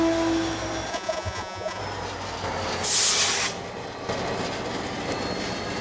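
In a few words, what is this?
diesel locomotive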